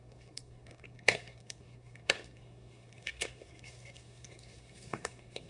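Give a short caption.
A pen and its case being handled over a box of shredded paper filler.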